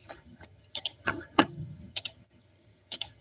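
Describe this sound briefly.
A handful of sharp computer mouse clicks at irregular intervals.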